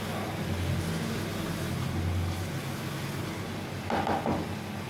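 Wooden spoon stirring and scraping chickpeas as they fry in masala in a non-stick kadai, over a steady low hum. About four seconds in, a quick run of sharp knocks as the spoon strikes the pan.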